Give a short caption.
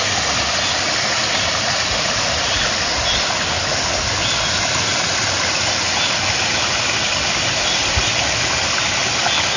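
A steady, unbroken rushing noise with no pitch, even from start to end.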